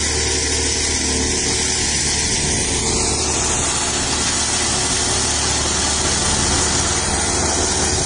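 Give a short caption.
Straw-collecting blower machine running steadily: an electric motor belt-drives a fan that sucks straw chaff (bhusa) through a flexible hose and blows it up a delivery pipe. The sound is a constant low hum under a steady rush of air and straw.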